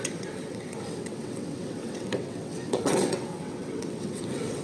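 A few small metal clicks from handling the warm-up regulator's parts, then a loud short clatter about three seconds in as a pair of pliers is set down on a marble worktop, over a steady low background hum.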